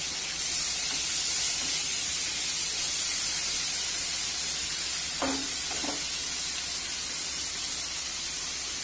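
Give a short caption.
Marinated paneer cubes tipped into hot oil in a kadai, sizzling with a steady high hiss that starts as they hit the oil. A wooden spatula stirring them knocks against the pan a few times.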